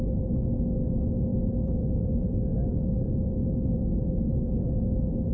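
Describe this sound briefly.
Airbus A321neo cabin noise on approach, heard from a window seat beside the engine: a loud, steady engine drone and airflow rumble with a constant hum.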